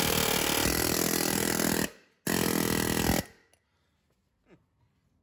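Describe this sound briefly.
Pneumatic air chisel (air hammer) hammering against a pressure washer pump seized onto the engine's shaft.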